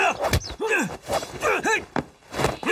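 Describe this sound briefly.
Fighters' shouts and grunts of effort in a hand-to-hand kung fu fight, with several sharp hits of punches and kicks landing.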